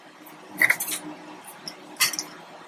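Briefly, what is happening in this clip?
A few sharp metallic clicks and clinks.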